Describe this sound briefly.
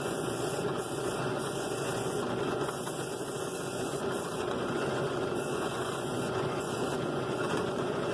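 Drill press motor running steadily, spinning a sanding attachment against a wooden bowl, with a light sanding hiss that comes and goes.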